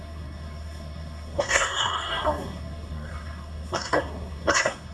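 A dog barking in an odd, pig-like way: a drawn-out, slightly falling squealing call about one and a half seconds in, then two short barks near the end.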